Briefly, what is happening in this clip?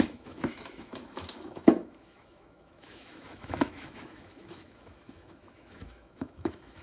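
Packing strap being pried and pulled off a cardboard box: scattered scrapes, snaps and clicks of the strap and cardboard.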